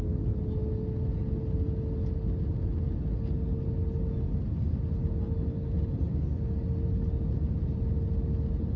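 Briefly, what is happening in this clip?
Jet airliner cabin noise during the landing approach: a steady low roar of engines and airflow.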